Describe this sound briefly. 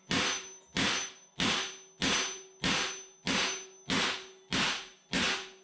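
Hammer striking a John Deere mower deck spindle that has wedged itself in the deck, knocking it out.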